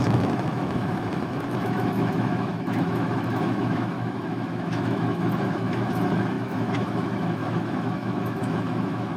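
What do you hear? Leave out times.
Steady mechanical background hum.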